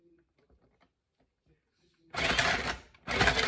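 Electric ice shaver's motor running in two short bursts, about a second each, starting about two seconds in, grinding ice cubes into shaved ice.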